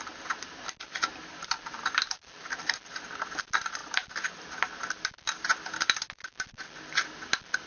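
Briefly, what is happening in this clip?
Small scissors of a red multi-tool pocket knife cutting around a thin aluminium pop can along a marked line: a quick, irregular run of short clicking snips.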